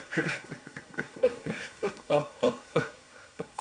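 A person's voice in short, broken sounds with no clear words.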